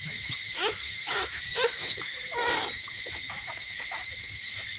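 Newborn puppies whimpering faintly while nursing: several short squeaky calls that bend in pitch, with small clicks, over a steady hiss.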